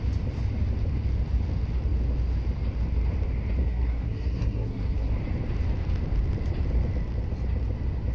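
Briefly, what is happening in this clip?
Shinkansen bullet train running at speed, heard from inside the passenger cabin: a steady low rumble with a faint thin whine above it.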